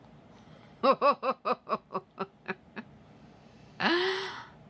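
A woman laughing: a run of about ten quick voiced 'ha' pulses that fade out over two seconds, then one short breathy gasp-like laugh about four seconds in.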